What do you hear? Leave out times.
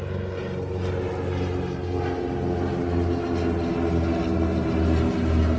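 Propeller drone of a small twin-engine plane flying low overhead, steady in pitch with a slow regular pulsing, growing gradually louder as it comes over.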